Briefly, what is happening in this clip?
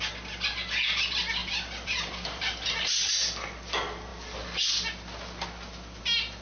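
Java sparrows calling.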